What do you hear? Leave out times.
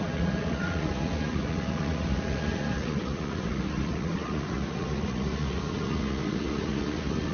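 A car's engine running hard at speed, heard from inside the car over steady road and tyre noise on a wet track. The engine note climbs.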